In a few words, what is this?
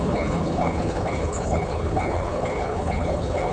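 level crossing bell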